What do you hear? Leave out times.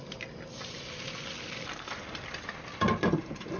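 Home cooking sounds: ceramic bowls, a pan and utensils clinking and knocking many times.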